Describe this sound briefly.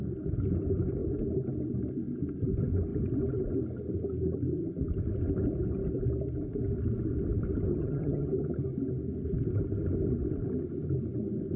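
Steady, muffled underwater rumble of water moving around a camera's waterproof housing, deep and even with no clear events.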